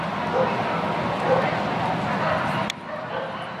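Dog barking over steady background voices and noise, echoing in a large indoor hall. The overall noise drops away about three seconds in.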